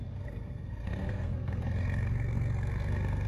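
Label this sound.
boat engine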